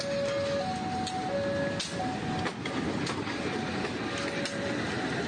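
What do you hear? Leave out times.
A CC 203 diesel-electric locomotive runs slowly past, its engine rumbling, with occasional clanks from the wheels on the rails.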